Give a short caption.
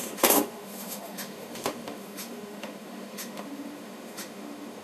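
A shrink-wrapped cardboard phone box being handled, with light clicks and plastic-wrap crinkles.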